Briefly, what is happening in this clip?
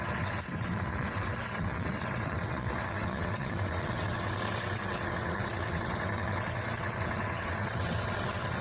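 Sonalika DI-35 tractor's diesel engine running steadily at low revs while hauling a trolley heavily loaded with sugarcane.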